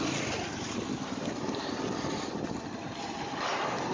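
Small motorcycle engines running at low speed. A louder swell near the end as a motorcycle comes up close.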